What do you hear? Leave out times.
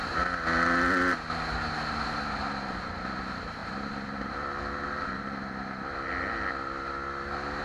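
Dirt bike engine running under way on a gravel track, its pitch climbing and dropping as the revs rise and fall through the gears.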